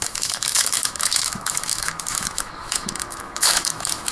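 Foil wrapper of a Panini Select soccer card pack crinkling and tearing as it is ripped open by hand, with a louder crackle about three and a half seconds in.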